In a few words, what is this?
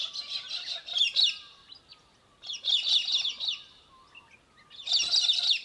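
falcon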